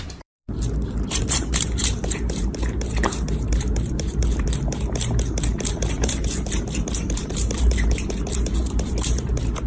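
A cat's fur being brushed: faint, quick, scratchy strokes of a hand-held grooming brush, about four a second.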